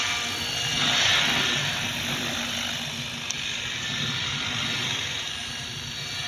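KDS 700-size electric RC helicopter in flight, its motor and rotor blades whining steadily; it fades as the helicopter moves away and grows louder again near the end as it comes back.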